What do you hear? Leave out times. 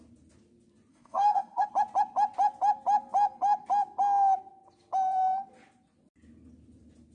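Thai-bred zebra dove (perkutut bangkok) singing.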